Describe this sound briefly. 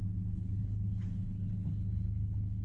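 Steady low hum of a bass boat's bow-mounted electric trolling motor running as the boat eases along.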